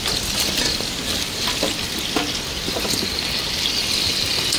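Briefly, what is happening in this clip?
Food sizzling on a grill grate over a fire pit: a steady sizzle with scattered sharp pops.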